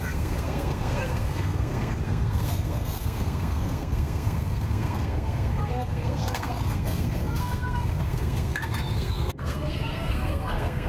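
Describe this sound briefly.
Steady low rumble of road traffic and engines.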